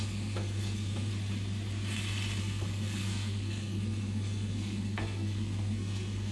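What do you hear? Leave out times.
Onion and tomato paste sizzling in a stainless steel frying pan while a wooden spoon stirs and scrapes it, with a few light knocks of the spoon on the pan. A steady low hum runs underneath.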